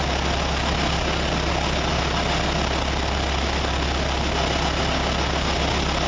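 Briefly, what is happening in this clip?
Diamond HK36 Super Dimona motor glider's piston engine and propeller running steadily, an even drone with no change in pitch or level.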